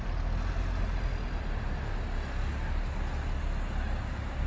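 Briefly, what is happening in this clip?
A convoy of six-wheeled armoured personnel carriers and military trucks driving past, their engines giving a low, steady rumble that swells and eases as vehicles pass.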